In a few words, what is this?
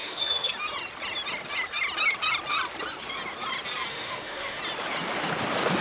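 birds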